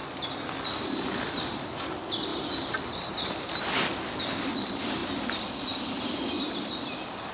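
Small songbird calling in a rapid, steady series of short high notes, about three a second, over faint forest background noise.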